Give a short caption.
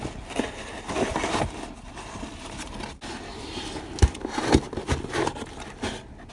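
A cardboard mailing box being opened by hand: twine pulled off, and the flaps worked loose and lifted. Irregular scraping and rustling of cardboard, broken by sharp clicks.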